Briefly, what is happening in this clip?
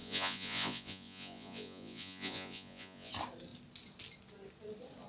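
Small shaggy dog making short, repeated vocal sounds as it moves about on brick paving, with many quick clicks and scrapes.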